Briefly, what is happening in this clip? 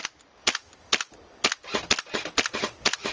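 Airsoft guns firing single shots: an irregular run of more than a dozen sharp cracks, some louder and closer than others.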